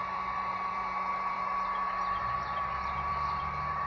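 Electric heat gun running steadily on a low setting with a constant high whine from its fan, blowing hot air to soften the adhesive behind a car emblem.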